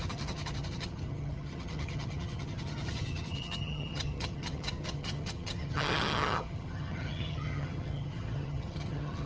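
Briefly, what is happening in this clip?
Small plastic ball joint being sanded by hand with a sanding stick: faint, quick scratching strokes over a steady low hum.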